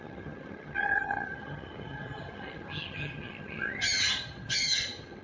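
African grey parrot calling: a short call about half a second in, two quieter short sounds around the middle, then two loud calls in quick succession near the end.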